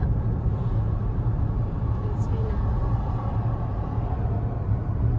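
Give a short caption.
Steady low rumble of road and engine noise inside a moving car's cabin, with a few short stretches of talk.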